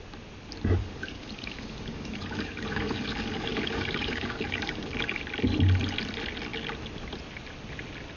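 Water poured and trickling onto a seat pad glued into a plastic kayak's cockpit, splashing and running off toward the drain. Two dull thumps, about a second in and near six seconds.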